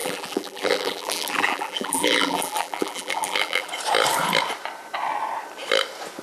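Pink rubber honking pig toy giving short pig-like honks several times as a wire fox terrier bites and squeezes it in its jaws during a tug, with quieter chewing and rubbing of rubber between honks.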